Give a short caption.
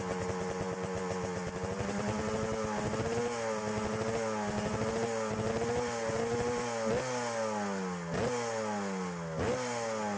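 Yamaha RX King's two-stroke single-cylinder engine breathing through a standar racing (SR) exhaust with a rust-proof steel silencer.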